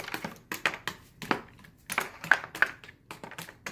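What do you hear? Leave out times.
Round cardboard game tokens being punched out of a punchboard sheet by fingers.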